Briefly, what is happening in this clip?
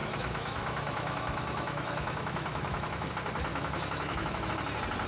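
Vintage tractor engine running at a steady pace as the tractor drives along the road, with a fast, even pulsing of its exhaust beat.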